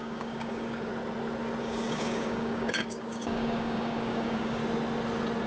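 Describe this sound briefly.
Plastic pour-over coffee drippers and metal tumblers being handled on a counter: a few sharp clicks and knocks as the drippers are lifted off and set down. A steady low hum runs underneath.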